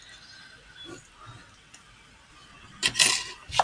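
Low-tack tape and thin metal cutting dies being peeled off die-cut card: faint paper handling, then a short papery rustle about three seconds in and a small click near the end.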